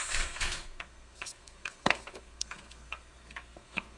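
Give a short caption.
Antique Seth Thomas 8-day short drop regulator wall clock ticking in an even, steady beat as its pendulum swings.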